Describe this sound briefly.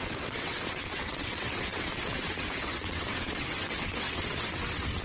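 Rain pattering steadily on a Hilleberg Enan tent's flysheet, heard from inside, with wind gusts buffeting the fabric in uneven low rumbles.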